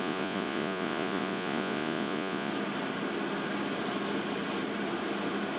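Propane forced-air heater running with its burner lit: a steady, unbroken roar of fan and flame over a constant low hum.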